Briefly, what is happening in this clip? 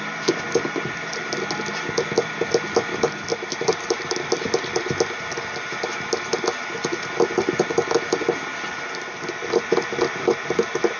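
Small hand tools clicking and scraping against a phone's cracked glass back in quick, irregular strokes, over a steady hum.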